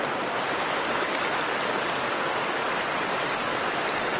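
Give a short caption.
Running water, a steady, even rush with no breaks or changes.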